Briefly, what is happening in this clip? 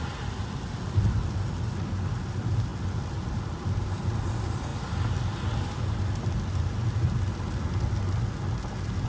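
Rain drumming on a car and tyres hissing on a wet freeway, heard from inside the cabin over a steady low rumble of road noise.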